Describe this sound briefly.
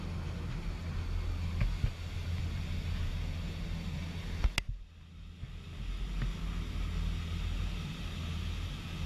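Steady low rumble of wind on the microphone mixed with the engine drone and rushing wake of a fast passenger ferry under way.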